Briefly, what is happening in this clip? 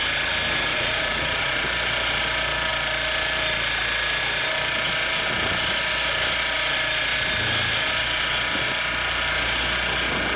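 Radio-controlled helicopter's motor and rotors running steadily as heard from a camera on board: a loud, buzzing whine whose pitch wavers slightly as it flies.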